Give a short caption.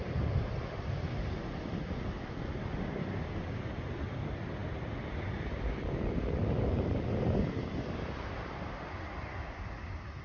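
Ocean surf breaking and washing up the beach, with wind buffeting the microphone.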